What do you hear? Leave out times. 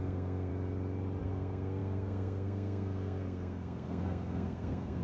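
Dune buggy engine running at a steady speed while the buggy drives over sand, heard from on board.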